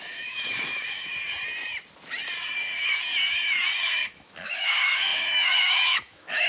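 A wild hog squealing, caught and held by a catch dog. It makes loud, high-pitched, wavering squeals of about two seconds each, four in a row with short breaks between.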